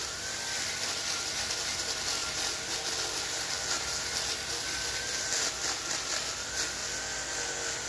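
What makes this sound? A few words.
angle grinder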